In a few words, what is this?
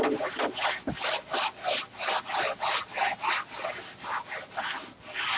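whiteboard eraser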